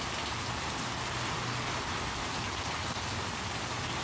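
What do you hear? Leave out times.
Steady rain falling, an even hiss with scattered individual drops ticking through it.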